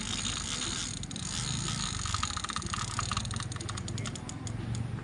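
Fishing reel clicking rapidly in runs as a hooked arapaima is played on the line, over a low steady hum.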